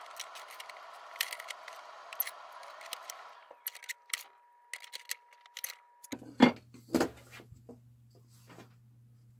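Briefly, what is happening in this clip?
Clicks, taps and light scrapes of a metal lathe faceplate and a 3D-printed plastic part being handled and fitted together.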